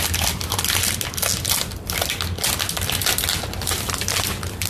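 Plastic biscuit packet crinkling and rustling in the hands as it is opened: a dense, irregular run of crackles.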